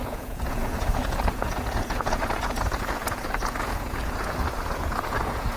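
Mountain bike riding down a dirt and rock trail: tyres crunching over the ground with scattered sharp clicks and knocks from the bike, over a low rumble of wind on the microphone.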